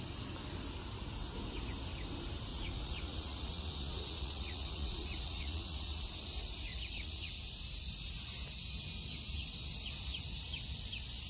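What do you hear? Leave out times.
Steady high-pitched insect chorus.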